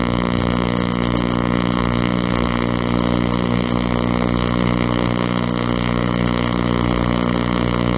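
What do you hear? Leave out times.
A steady, unchanging electrical hum made of many tones at once, the same for the whole time.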